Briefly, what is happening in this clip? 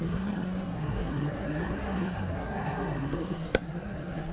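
Triumph Thruxton 1200's parallel-twin engine accelerating hard.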